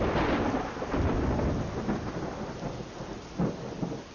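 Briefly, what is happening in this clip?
Heavy rain falling steadily with three claps of cracking thunder.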